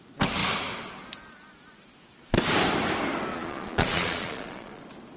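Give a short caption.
Consumer aerial fireworks bursting overhead.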